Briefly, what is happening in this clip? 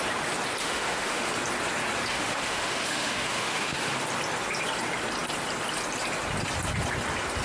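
Steady rain falling, an even hiss with scattered sharper ticks of single drops.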